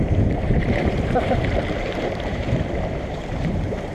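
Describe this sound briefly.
Wind buffeting the microphone over small waves washing against breakwater rocks.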